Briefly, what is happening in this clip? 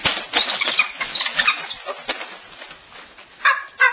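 Juvenile bald eagle flapping its wings as it steps up onto a leather glove.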